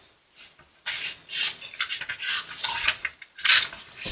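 Paper instruction booklet being handled and its pages leafed through: dry rustling with a sharp tap or snap about three and a half seconds in.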